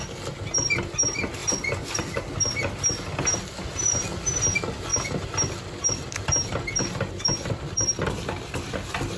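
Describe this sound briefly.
Hand-cranked cast-iron meat grinder crushing pressed popcorn cakes: a steady, dense crunching and crackling as the crank turns.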